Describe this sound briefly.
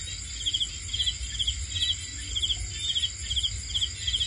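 Night insects: crickets chirping in an even, repeating rhythm over a steady high-pitched insect trill, with a low rumble underneath.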